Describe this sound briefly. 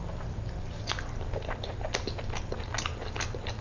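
Close-up mouth sounds of someone chewing chicken and rice: many small, sharp clicks.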